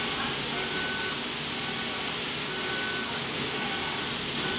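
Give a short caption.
Laser cutting machine at work cutting fabric: a steady hiss.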